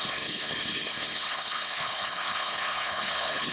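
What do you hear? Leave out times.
Steam hissing loudly from the open cylinder drain cocks of Caledonian Railway No. 419, a blue steam tank locomotive.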